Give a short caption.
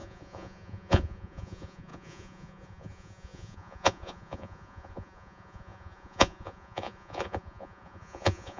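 Hard plastic clicks and knocks as a 2022 Ford Super Duty's upper dash tray is set into the dashboard and pressed down, its front clips snapping into place.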